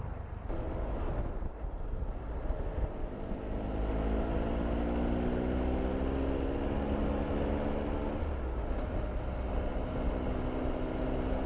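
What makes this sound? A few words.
motorcycle engine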